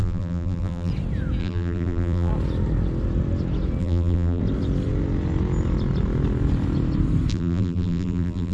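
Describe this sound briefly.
Outdoor ambience of a riverside park.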